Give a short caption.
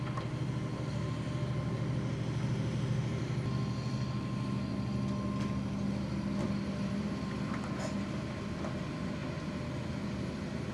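Diesel engine of a tracked demolition excavator running steadily under load, with a steady high whine and a few scattered knocks.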